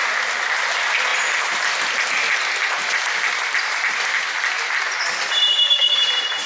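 Crowd applauding and cheering in an indoor futsal hall, a dense steady clapping noise. About five and a half seconds in, a high steady whistle sounds for about a second.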